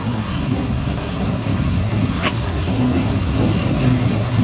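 Rear-loader garbage compactor truck's diesel engine running while it drives the hydraulics that move the packer plate. A steady low rumble that slowly grows louder, with one light click about halfway through.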